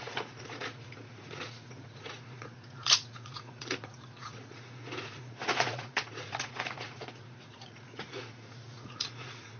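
A person biting into and chewing a crunchy potato chip, with scattered crunches, the sharpest about three seconds in and a cluster near six seconds, over a steady low hum.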